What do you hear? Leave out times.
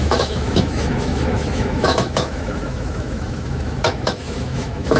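Metal ladle scraping and knocking against a wok as noodles with bean sprouts are stir-fried over a high gas flame, with sizzling over the steady rush of the gas burner.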